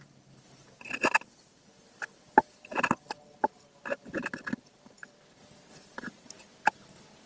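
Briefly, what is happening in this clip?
Pen writing on paper: short, irregular scratching strokes and light taps of the tip.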